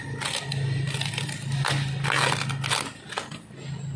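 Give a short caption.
Kitchen knife cutting and scraping the husk off fresh bamboo shoots: a handful of sharp crunching cuts at irregular intervals.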